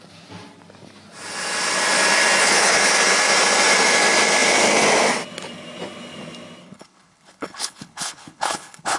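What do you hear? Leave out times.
Insect-killing powder being puffed from a hand-squeezed duster.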